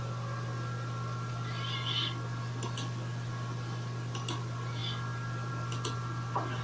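Three faint computer mouse button clicks, each a quick pair, about a second and a half apart, over a steady low hum.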